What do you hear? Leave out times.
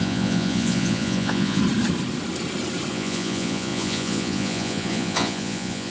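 Ground pork and egg patty sizzling steadily as it fries in oil in a pan.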